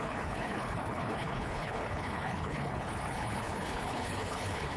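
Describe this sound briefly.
Steady road noise of a car driving at speed on a highway, with tyre and engine noise and surrounding traffic.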